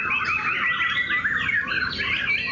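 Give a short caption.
Many caged white-rumped shamas singing at once: a loud, dense chorus of short, overlapping whistled phrases and chirps with no break.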